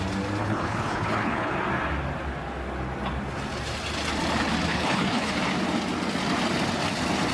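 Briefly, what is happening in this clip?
Istobal M1 rollover car wash running its brush wash: large rotating brushes scrubbing a car, with the machine's motors running.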